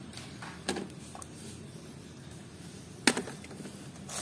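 Plastic toys being handled and set down on a tray: a few sharp clicks and knocks, one about a second in and a louder one a little past three seconds, with faint steady background noise.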